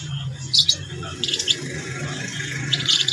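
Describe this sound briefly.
A hand-held brown eagle calling in bouts of high, rapid chattering, several bouts in a row with short pauses between them.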